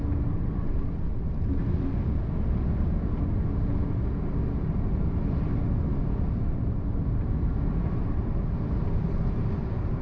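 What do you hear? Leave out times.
Semi-truck's diesel engine running under way, with steady road and tyre rumble.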